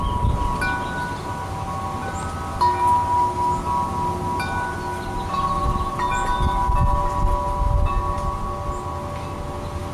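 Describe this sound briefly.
Wind chimes ringing, many tones struck at different moments and overlapping as they ring on, with low rumbles from wind on the microphone now and then.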